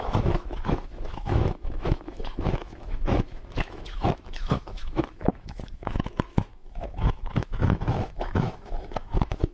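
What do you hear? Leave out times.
Close-miked crunching and chewing of chunks of frozen ice coated in matcha powder, bitten off and chewed between the teeth in a dense, continuous stream of crunches.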